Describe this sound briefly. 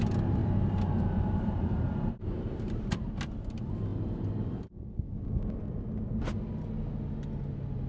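Sports-car and go-kart engines in a run of short clips that cut abruptly from one to the next.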